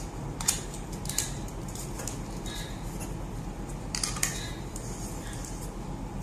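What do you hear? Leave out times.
Hard plastic fountain nozzle pieces clicking and knocking as they are handled, fitted together and set down on a wooden table: scattered sharp clicks.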